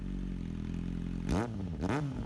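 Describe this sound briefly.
Kawasaki Z750's inline-four engine through a Leo Vince SBK slip-on exhaust, idling steadily.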